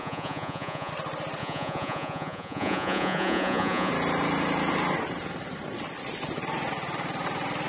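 Bajaj Pulsar motorcycle's single-cylinder engine running steadily while riding, with a louder stretch starting about three seconds in and lasting about two seconds.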